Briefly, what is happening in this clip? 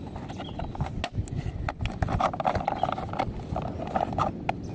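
Hard plastic clicking, knocking and scraping as a toy car's plastic body is pressed and snapped onto its wheeled chassis.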